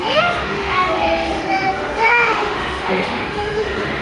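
Young children's voices: a child talking, with other children chattering around him.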